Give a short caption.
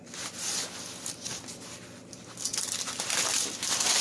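Clear plastic bag around a diamond painting canvas crinkling as it is handled.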